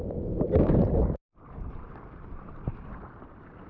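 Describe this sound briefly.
Rushing noise of a breaking wave and whitewater close to a board-mounted GoPro, with sharp splashes hitting the camera housing.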